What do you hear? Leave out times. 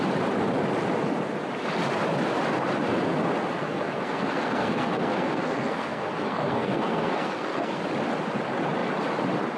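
Small waves breaking and washing up a sand-and-pebble beach.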